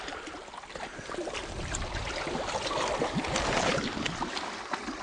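Sea water sloshing and lapping against shoreline rocks, with wind rumbling on the microphone, strongest in the middle.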